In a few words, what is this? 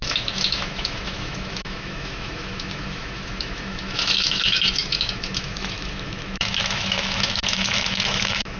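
frying oil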